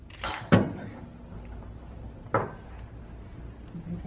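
Small metal parts handled at a metal workbench jig: a short scraping rustle, a sharp clink just under a second in, and a softer knock about two and a half seconds in.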